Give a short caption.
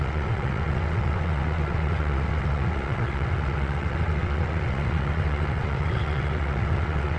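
Steady low drone of large diesel engines aboard a ferry under way, an even rumble that does not change, with a hiss of wind and water over it.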